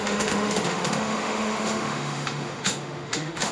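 Coin-operated arcade drop game running with a steady hum, with a few sharp clicks and clinks of coins scattered through it.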